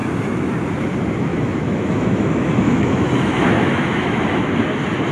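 Storm waves breaking and washing along a rocky shore in a steady roar of surf, with one wave crashing louder about three and a half seconds in. Wind rumbles on the microphone.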